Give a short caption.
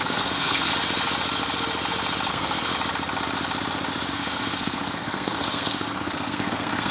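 Engine-driven homemade circular saw bench running steadily, its blade ripping a Medang wood board into beams. There is a continuous engine drone, and the cutting hiss thins briefly a few times as the board is fed through.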